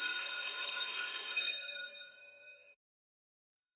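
A metallic bell ringing, a bright cluster of steady tones held for about two seconds, then dying away and cutting off abruptly about three seconds in.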